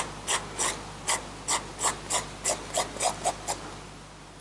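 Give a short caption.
Pencil sketching on sketchbook paper.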